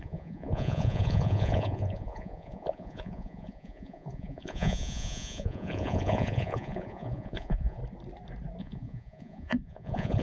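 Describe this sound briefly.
A scuba diver's regulator breathing underwater, heard through the camera housing.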